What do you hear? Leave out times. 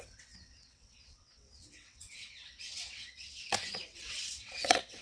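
A metal teaspoon clinking against the salt container and a plastic mixing bowl, four or so sharp taps, with a soft rustle as salt is scooped and tipped onto flour. A faint, steady, high-pitched chirping runs behind it.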